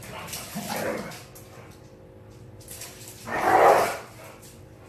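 Two dogs wrestling in friendly play, one giving short rough barks: a weaker one about half a second in and a louder one about three and a half seconds in.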